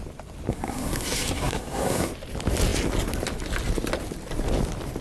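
Clothing rubbing against a body-worn camera's microphone, with scattered knocks and scrapes as a person clambers over loose boards and corrugated roofing sheets. A stretch of rustling comes about half a second in.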